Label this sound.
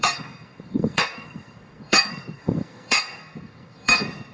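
hammer on steel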